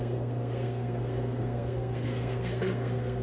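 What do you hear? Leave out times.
Steady low hum of a room's background machinery.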